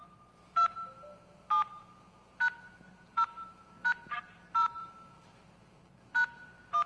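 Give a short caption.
Telephone keypad DTMF tones.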